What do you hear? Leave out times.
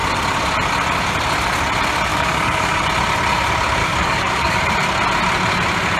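Fire engines running as they roll slowly past one after another, a steady, loud engine noise with no break.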